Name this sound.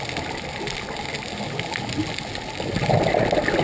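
water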